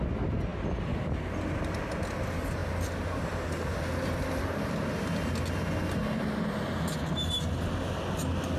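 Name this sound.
heavy machinery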